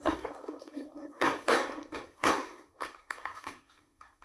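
Handling noise: irregular rustling and small clicks of small parts and packaging being picked up and handled, loudest about one and a half to two and a half seconds in.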